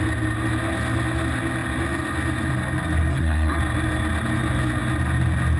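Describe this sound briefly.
Engine of a small off-road vehicle running under way through snow, its speed rising and falling a few times with the throttle, over a steady rush of wind noise.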